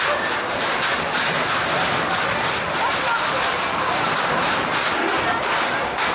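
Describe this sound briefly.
Indistinct voices and background chatter, with scattered short knocks and clatters.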